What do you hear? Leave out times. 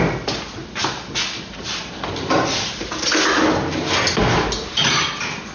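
Kitchen handling noises.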